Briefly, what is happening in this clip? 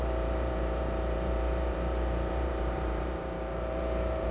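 Steady engine-room machinery noise: a deep hum with several steady tones above it from machinery running in the space.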